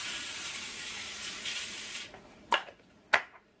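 Aerosol cooking spray hissing steadily for about two seconds as foil is coated, then cutting off, followed by two short clicks.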